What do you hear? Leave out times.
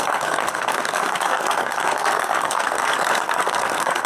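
Crowd applauding: steady clapping of many hands.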